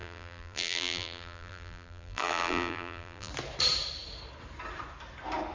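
Metal parts and hand tools clinking against a Cub Cadet garden tractor's engine as its throttle linkage is fitted by hand: a few sharp clicks and knocks, each dying away quickly. The loudest comes about two and a half seconds in, and one near four seconds has a short ringing ping, followed by fainter taps.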